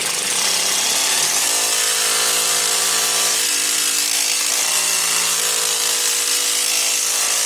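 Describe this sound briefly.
Cordless impact driver hammering steadily as it drives the forcing screw of a pulley puller, drawing the crankshaft pulley off its snout.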